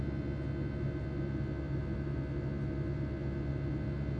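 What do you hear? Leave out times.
Boeing 757-300's Rolls-Royce RB211 jet engines heard from inside the cabin over the wing during the climb after takeoff. They make a steady, loud drone with a buzz of many steady tones layered over it.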